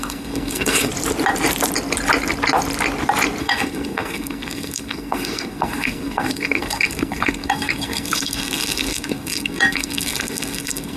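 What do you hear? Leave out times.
Close-miked eating: wet chewing and mouth smacks of rice mixed with spicy marinated crab, with chopsticks and a spoon clicking and scraping against a ceramic rice bowl. A steady low hum runs underneath.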